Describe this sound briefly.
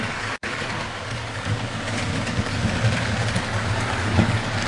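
OO gauge model trains running on the layout track: a steady whirr and rattle of motors and wheels on the rails, broken by three momentary gaps.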